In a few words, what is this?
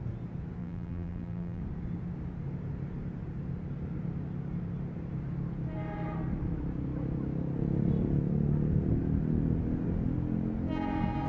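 train horn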